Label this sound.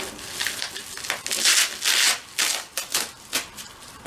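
plastic wrapping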